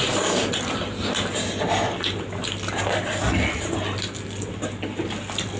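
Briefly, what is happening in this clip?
Close-up eating sounds of people eating rice with dal by hand: irregular wet mouth smacks and chewing, with the squelch of rice being mixed on steel plates.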